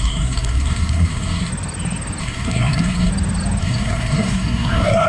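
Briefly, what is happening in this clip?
Crickets chirping in an even, repeating rhythm over a steady high insect trill and low outdoor rumble.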